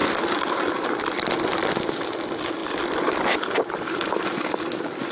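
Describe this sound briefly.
Mountain bike rolling downhill over loose gravel and dry packed dirt: a steady crunch and rumble of the tyres, with frequent sharp knocks and rattles as the bike jolts over bumps and stones.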